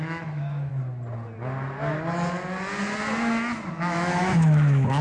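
Rally car engine revving hard through the gears as it comes through the corner, with tyres scrabbling on the loose surface as it slides. It passes close near the end, and its pitch drops as it goes by.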